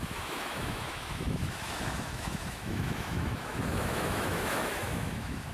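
Small waves washing onto a sandy shore, with wind buffeting the microphone in an uneven low rumble. The wash swells about three and a half to four and a half seconds in.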